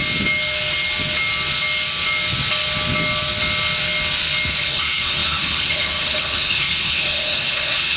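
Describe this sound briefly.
Union Pacific 4014 Big Boy, a 4-8-8-4 articulated steam locomotive, hissing steam steadily as it moves very slowly. Faint whistling tones run through the hiss.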